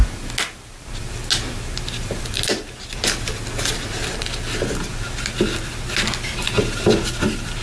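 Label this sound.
bandsaw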